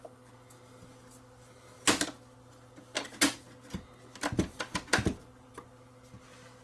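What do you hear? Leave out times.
Hand-tool work on a reel-to-reel tape deck's metal front panel as its screws go back in and the panel is seated: scattered clicks, taps and scrapes.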